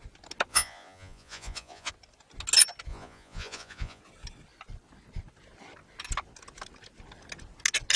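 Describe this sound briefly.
Ratchet wrench clicking and steel parts clinking as a V-belt pulley is loosened and worked off an electric gear motor's shaft. Irregular sharp metallic clicks throughout.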